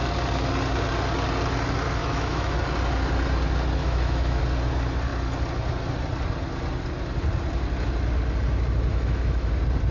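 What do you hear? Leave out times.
Scania R480's straight-six diesel engine idling steadily.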